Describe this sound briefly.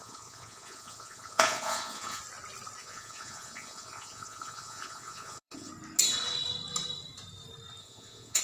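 Egg masala curry gravy boiling hard in a metal pan, a steady bubbling.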